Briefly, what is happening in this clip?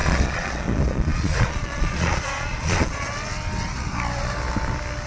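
Goblin 700 electric RC helicopter spooling up.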